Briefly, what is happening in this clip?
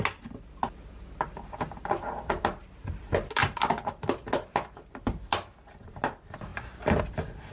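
Plastic lunch-box containers and tongs being handled on a kitchen counter: scattered light taps and clicks.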